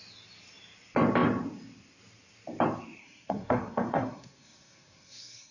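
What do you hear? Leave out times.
Mallet knocking on ceramic wall tiles to bed them into the mortar.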